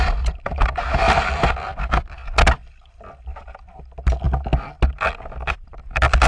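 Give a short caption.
Underwater water rushing and the scraping and knocking of a diver's gear, recorded by a camera in the water.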